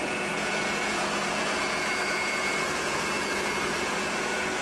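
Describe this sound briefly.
Robot vacuum cleaner running, a steady motor whir with a thin high whine over it.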